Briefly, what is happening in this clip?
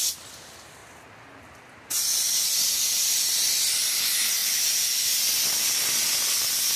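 Compressed air hissing steadily through a Raptor bed liner spray gun as the liner is sprayed.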